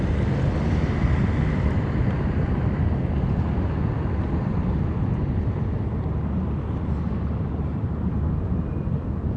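Wind rumbling on the microphone over a steady low drone from a large cruise ship under way, with no distinct events.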